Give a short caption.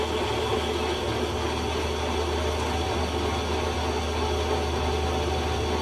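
Metal lathe running steadily, an even low machine hum with no change in pitch or level.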